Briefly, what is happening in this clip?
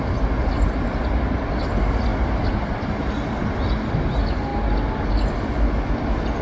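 Steady city road traffic: buses, cars and trucks rumbling along a wide multi-lane road.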